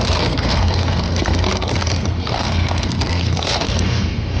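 Supermarket background sound: a steady low hum with scattered faint crackles and rustles.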